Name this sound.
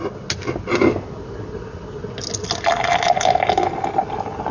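beer pouring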